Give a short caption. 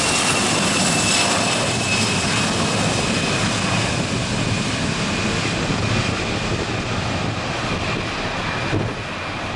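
An Airbus A319-114's twin CFM56 turbofan engines at takeoff thrust during the takeoff roll: a loud, steady jet roar with a high fan whine that slowly drops in pitch.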